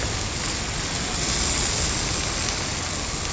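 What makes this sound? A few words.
frying food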